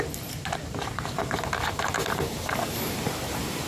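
A flurry of light plastic and metal clicks and taps as the fuel tank's filler cap is handled and put back on, falling off after about three seconds into a faint steady hum.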